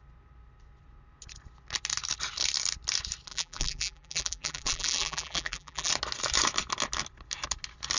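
A trading-card pack wrapper being torn open and crinkled by hand, a run of crackly tearing and rustling that starts about two seconds in.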